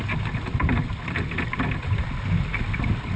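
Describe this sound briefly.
Wind buffeting the microphone and water rushing along the hull of a Dufour 45e sailing yacht under way, with a few sharp clicks.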